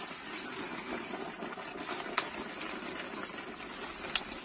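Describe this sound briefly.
A wood fire burning steadily under a large steaming pot of leaves.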